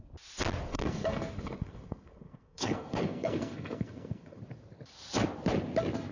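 Pressure cooker packed with matchsticks bursting: a loud blast followed by a few sharp cracks and a fading rumble, heard three times, about a second, two and a half and five seconds in.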